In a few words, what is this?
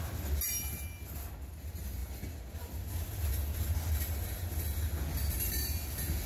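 freight train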